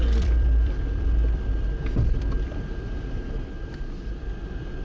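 Lada Niva Bronto's engine and drivetrain rumbling low inside the cabin while driving slowly over a rough off-road track, louder in the first second and then easing. A single sharp knock about two seconds in.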